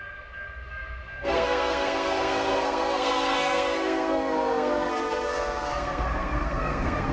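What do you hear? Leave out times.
Horn of a CN ET44AC locomotive leading a double-stack train at track speed: two long blasts.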